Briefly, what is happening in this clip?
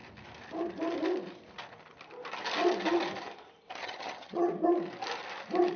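Dobermann puppies barking and yapping in short, high calls, over and over. Bursts of crackling come in between, from the plastic bottles they bite and tug at.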